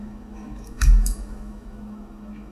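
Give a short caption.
Computer mouse clicking: a few sharp clicks.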